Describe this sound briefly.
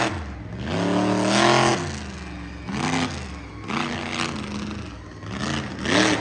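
Monster truck engine revving hard over and over.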